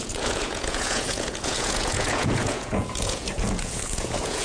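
Plastic packaging wrap crinkling and rustling as a large display panel is lifted out of its box, with a few knocks.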